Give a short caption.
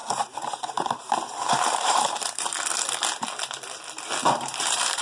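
Crinkling and rustling of Funko Mystery Minis blind-box packaging being handled and opened, with scattered sharp clicks of cardboard and plastic.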